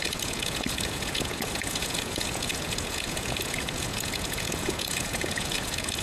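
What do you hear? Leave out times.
Underwater reef ambience: a faint steady hiss with scattered, irregular sharp clicks and crackles.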